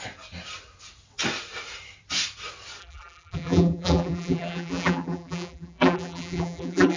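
Wooden stair treads being fitted by hand into a wooden box frame: the boards knock and scrape as they are set down and slid into place. From about three and a half seconds in there is louder wood-on-wood rubbing with dull thumps, and a loud scrape near the end as the bottom tread is pressed home.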